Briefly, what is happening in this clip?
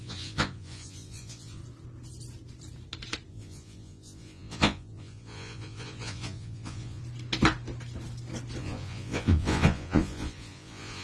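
Rigid plastic toploader card holders clicking and tapping against one another as a stack of cased trading cards is handled and sorted through. The sharp clicks come at irregular intervals over a steady low hum.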